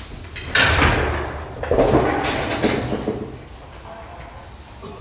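A front door being unlatched and pulled open: a sharp clack about a second in, then a scraping rumble as the door swings, dying away after about three seconds.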